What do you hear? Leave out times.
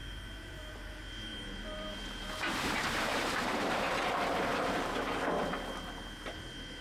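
A Denver & Rio Grande Western K-36 narrow-gauge steam locomotive standing and hissing steam, with a faint steady high whine behind.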